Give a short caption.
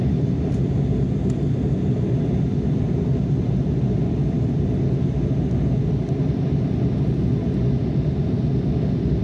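Steady cabin noise of an Embraer regional jet climbing after takeoff, heard from a window seat inside the cabin: a constant low rumble of the turbofan engines and the rushing air, with no change in level.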